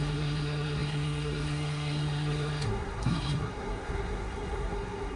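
Small electric motor in the BGA IC mounting machine humming steadily for about three and a half seconds, then in two short bursts.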